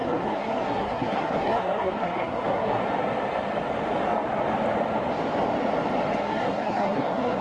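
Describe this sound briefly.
Steam-hauled passenger train led by Royal Scot class steam locomotive 46115 passing, growing louder as it approaches.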